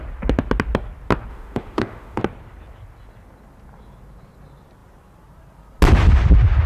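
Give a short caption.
A No. 10 (about 30 cm) aerial firework shell in flight.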